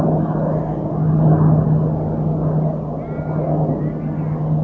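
Distant propeller aircraft passing high overhead: a steady low drone.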